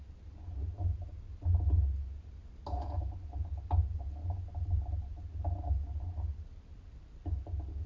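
A lathe's quick-change tool post and tool holder being handled and adjusted: irregular metal knocks and scraping with a low rumble of contact noise, and two sharp metal clicks about two and a half and three and a half seconds in.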